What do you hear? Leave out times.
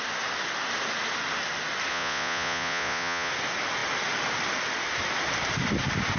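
Steady rain falling, a dense, even hiss.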